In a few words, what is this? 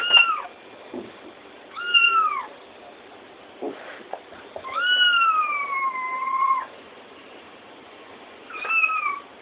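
animal calls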